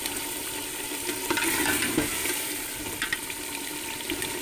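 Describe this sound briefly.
Chicken pieces and tomatoes sizzling in oil in an aluminium pot while a metal ladle stirs them, with repeated sharp clinks and scrapes of the ladle against the pot.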